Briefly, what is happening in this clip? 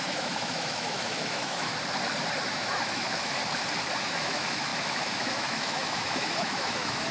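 Small waterfall and rock-lined stream: water running and splashing over stones in a steady rush.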